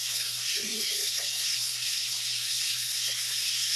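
Pork and fried tofu sizzling steadily in a stainless steel pan, a constant frying hiss over a low steady hum.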